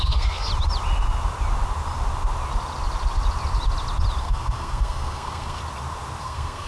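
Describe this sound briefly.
Outdoor garden ambience.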